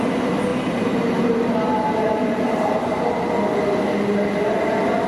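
Stationary electric trains, a DB class 103 locomotive and an ICE, running their cooling fans and electrical equipment: a steady loud whir with several held tones over a rushing noise.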